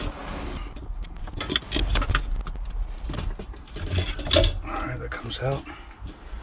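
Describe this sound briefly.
Plastic electrical connectors being pried and unclipped from the top hat of a BMW fuel pump with hands and a small pick tool: scattered clicks, taps and rattles.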